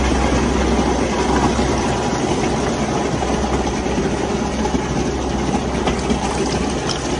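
Water poured from a 5-gallon bucket splashing steadily onto a fine mesh screen in a plastic drum lid, easing off slightly toward the end. A steady low hum runs underneath.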